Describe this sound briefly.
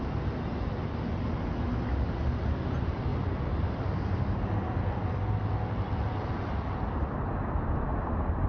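Steady vehicle rumble.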